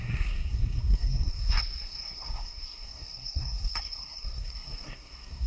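An insect trilling with a steady, high, even tone that sets in about a second in, over an uneven low rumble, with two faint clicks.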